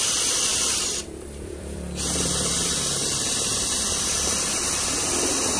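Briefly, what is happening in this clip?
Mollar CDID20500 cordless drill with a brushed (carbon-brush) motor running steadily as a Sutton twist bit cuts into the steel of a used brake pad.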